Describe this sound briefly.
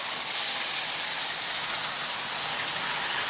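O-gauge toy trains running on three-rail tinplate track. A steady metallic whir of wheels on the rails and the locomotives' electric motors as the trains pass.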